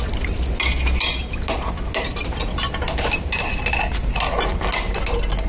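Dishes and cutlery being handled and cleared on a kitchen counter: irregular clinks and clatters, some ringing briefly, over a low steady hum.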